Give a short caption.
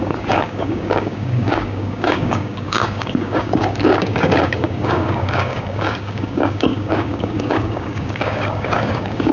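Close-miked chewing and crunching of grilled intestine salad with fresh raw greens.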